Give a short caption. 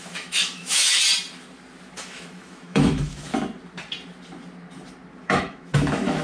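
Scrap lumber and tools being handled and set down: light clatters and a scrape.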